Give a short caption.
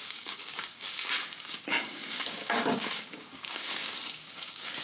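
Plastic bubble wrap crinkling and rustling as it is unwrapped by hand, with a few sharp, louder crackles scattered through.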